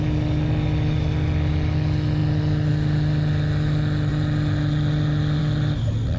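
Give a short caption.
Diesel pulling truck's engine running flat out at a steady pitch under full load as it drags the sled down the track.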